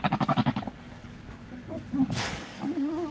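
A Nigerian Dwarf goat's bleat, one rapid fluttering call lasting under a second.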